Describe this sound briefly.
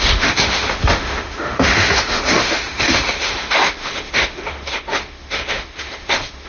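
Scattered knocks, clicks and rustling from someone moving about and handling a phone, irregular throughout.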